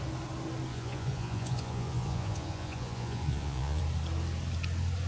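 A van's engine idling with a steady low hum, a little louder about halfway through.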